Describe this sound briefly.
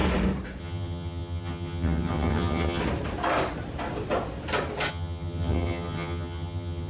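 Kitchen cabinet doors and a cutlery drawer being opened and shut.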